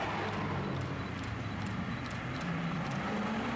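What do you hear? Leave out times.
Performance cars driving past one after another, their engines revving up and down over a steady exhaust note.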